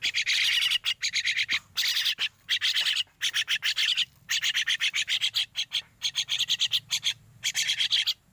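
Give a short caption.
Young crested mynas giving loud begging calls, repeated in short bursts one after another with only brief pauses.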